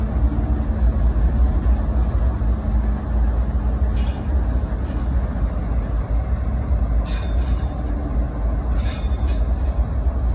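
Diesel locomotives running light past at low speed: a steady low engine rumble with rolling wheel noise, and a few brief high hisses about halfway through and twice more near the end.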